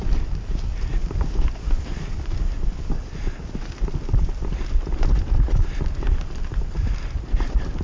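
Mountain bike rattling and thumping over a bumpy dirt singletrack, a quick irregular run of low knocks from the frame and drivetrain.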